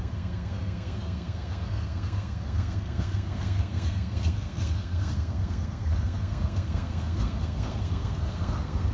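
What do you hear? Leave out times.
Freight train cars (tank cars and a lumber-loaded flatcar) rolling past close by: steel wheels clicking rapidly over the rail joints over a steady rumble.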